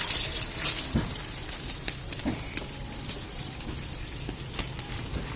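Wet fish being handled and cleaned in a plastic basin: scattered light taps and clicks over a steady hiss, with a few sharper ticks.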